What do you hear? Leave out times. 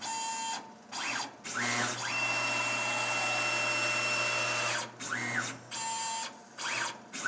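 Tormach PCNC 770 CNC mill's stepper-driven axes making a string of short and long rapid moves during an automatic touch-probe cycle that finds the centre of the box. Each move is a whine that rises in pitch as the axis speeds up and falls as it slows, with brief pauses between moves.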